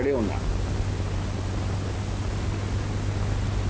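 A short spoken syllable at the very start, then a steady low hum with faint hiss from the recording.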